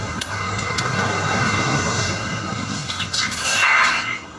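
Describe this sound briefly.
Road traffic passing a roadside tyre shop.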